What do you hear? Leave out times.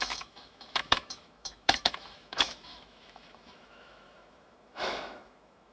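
Typing on a computer keyboard.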